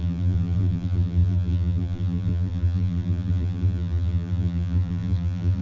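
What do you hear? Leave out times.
Old Ford F100 pickup engine idling steadily through its exhaust at a constant low speed, with no revving.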